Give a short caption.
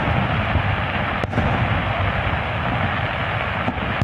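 Aerial fireworks shells bursting in quick succession.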